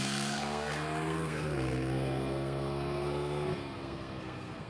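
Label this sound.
dirt bike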